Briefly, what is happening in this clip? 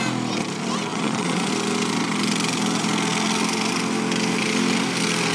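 Several riding lawn mower engines running together, their pitch rising and falling as the throttles change while the mowers shove against each other.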